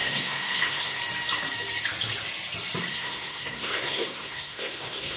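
Bathroom tap running steadily into a sink.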